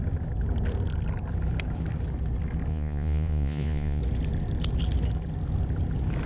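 Fishing boat's engine running steadily with a low rumble, with a few light clicks over it.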